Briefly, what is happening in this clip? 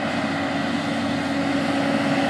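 Deutz-Fahr 9340 TTV tractor's six-cylinder diesel engine running under load while pulling a 20-foot Maschio Gaspardo UFO high-speed disc through the soil.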